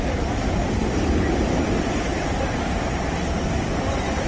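Jet engine noise from a Boeing 737 on the runway: a steady, loud noise, heaviest in the low end.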